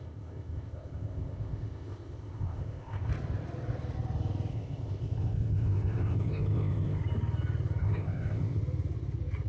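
Motorcycle engine running steadily while riding, growing louder about three and a half seconds in.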